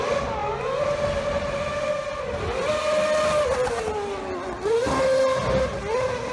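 2011 Red Bull RB7's 2.4-litre Renault V8 Formula One engine revving hard during wheelspinning donuts, then driving past. The pitch climbs, holds high and drops again several times, and falls away near the end.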